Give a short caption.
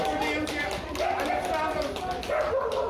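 A dog barking over the steady talk of people around it.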